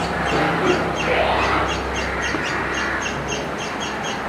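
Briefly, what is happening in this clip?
Red-whiskered bulbuls calling.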